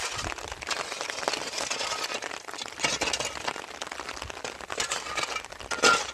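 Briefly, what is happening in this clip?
Hard objects being handled: irregular sharp clinks and cracks, with short scraping noises in between, all through.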